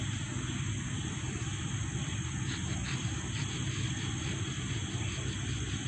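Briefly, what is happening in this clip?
Steady high-pitched drone of forest insects.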